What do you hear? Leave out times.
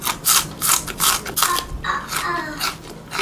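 Biting and chewing of raw Korean green onion (daepa) stalks: crisp crunches and wet clicks.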